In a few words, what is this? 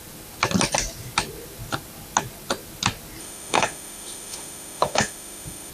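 computer keyboard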